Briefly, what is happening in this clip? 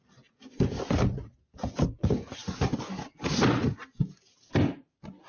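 Cardboard shipping box scraping and rustling in irregular bursts, with a few dull knocks, as a boxed book set is pulled out of it.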